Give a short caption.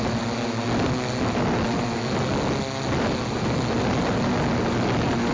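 A Tarot 680Pro hexacopter's electric motors and propellers humming steadily in flight, heard from the camera on board, the pitch wavering a little as the motors adjust. Gusty wind rushes over the microphone throughout.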